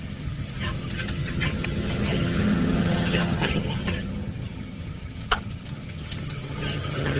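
Metal spatula scraping and clinking against a steel wok as fried rice sizzles in it, with one sharper clank a little past halfway. A low steady rumble runs underneath, swelling briefly about two and a half seconds in.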